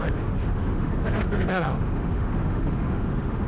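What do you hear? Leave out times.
Steady wind rush and road noise on a helmet-mounted microphone while riding a Can-Am Spyder F3 at highway speed, with the engine running underneath.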